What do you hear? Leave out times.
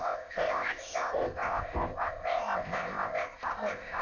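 Muzzled shepherd-type dog barking and yelping in quick succession as it attacks a padded decoy during muzzle-attack training; the calls come thick and fast.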